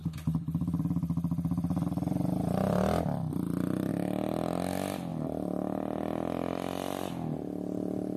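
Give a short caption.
Honda TMX 155's single-cylinder four-stroke engine running without a muffler: revved up and down as the motorcycle pulls away.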